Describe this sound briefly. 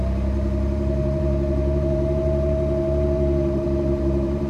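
Infiniti Q50S 3.0t's twin-turbo V6 idling on its stock muffled exhaust, recorded at the tailpipe.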